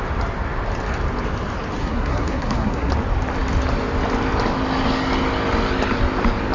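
Street traffic: a motor vehicle's engine hum comes in about a second in, holds a steady pitch, and fades near the end, over a low traffic rumble.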